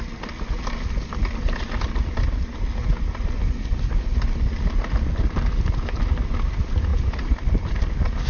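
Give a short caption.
Mountain bike riding downhill on dirt singletrack covered in dry leaves: tyre noise and rattles from the bike over bumps, under a steady low rumble of wind on the microphone.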